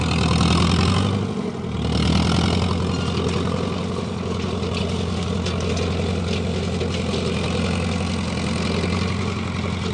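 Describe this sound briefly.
Farm tractor's Perkins diesel engine running.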